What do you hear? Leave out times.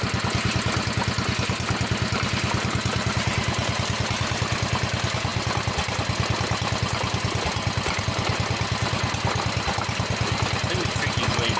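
Petter single-cylinder petrol engine running steadily, belt-driving a Southern Cross Billabong water pump, with an even, rapid beat.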